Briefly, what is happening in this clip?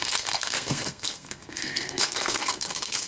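Foil wrapper of a Pokémon TCG booster pack crinkling and tearing as it is ripped open and the cards are pulled out.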